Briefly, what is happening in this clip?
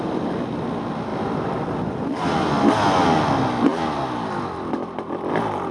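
Honda CR500's big single-cylinder two-stroke engine under way, its pitch rising and falling again and again as the throttle is opened and closed.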